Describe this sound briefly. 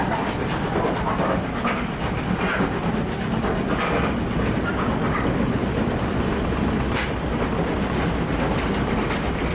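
Kubota L4701 tractor's diesel engine running as it drives with its loader forks raised, with a rattling clatter of many small knocks.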